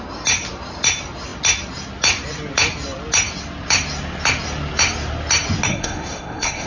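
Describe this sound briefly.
Hand hammer striking a red-hot steel knife blade on an anvil, forging a meat cleaver.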